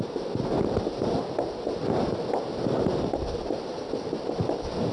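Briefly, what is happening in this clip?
Marker tapping and scraping on a whiteboard while writing and drawing.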